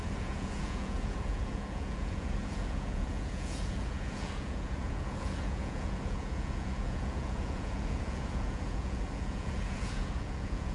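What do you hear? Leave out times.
Steady engine and tyre noise inside a moving car's cabin at cruising speed: a low, even rumble with a faint engine hum and a few faint clicks.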